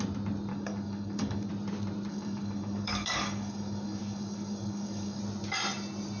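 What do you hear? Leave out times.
Steel pot of chicken curry simmering on medium heat, under a steady low hum.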